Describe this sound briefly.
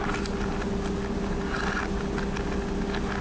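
3x3 Rubik's cube being turned fast by hand during a solve: an irregular run of plastic clicks and clacks as the layers snap round, some sharper than others, over a steady low hum.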